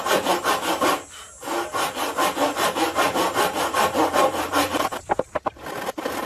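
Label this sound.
hand saw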